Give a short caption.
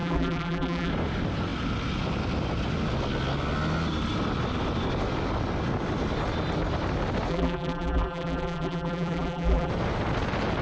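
Motorcycle engine running with wind rush on the microphone while riding through traffic, and vehicle horns honking.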